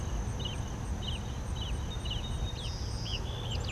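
Outdoor pond-side ambience: a bird chirps repeatedly, a short call a little under every half second, with a few quick downward chirps near the end. A steady high insect buzz and a low rumble run underneath.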